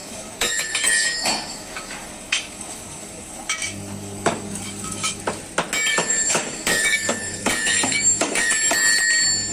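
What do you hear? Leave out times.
Hammer striking steel strips laid on an old tyre: runs of rapid metal clanks that ring, with short pauses between runs.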